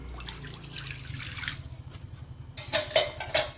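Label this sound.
kitchen sink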